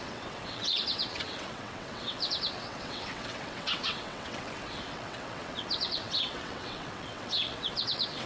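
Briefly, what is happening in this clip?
Small songbirds chirping.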